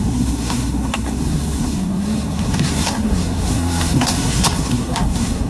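Tow vehicle's engine running under load in the cab while pulling a camper trailer out through deep snow, its note shifting a couple of seconds in and rising briefly about four seconds in. A few scattered sharp clicks and knocks sound over the engine.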